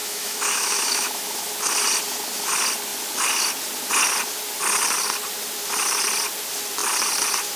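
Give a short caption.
Tabby cat purring steadily and softly.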